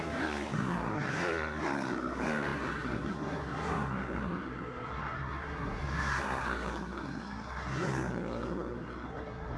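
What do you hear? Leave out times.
Racing motorcycle engines at full throttle passing close by. Their pitch climbs and drops back again and again as the riders shift up through the gears.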